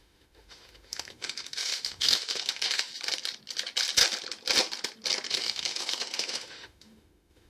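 Plastic wrapper of a hockey card pack crinkling as it is handled and torn open, a dense crackle lasting about six seconds.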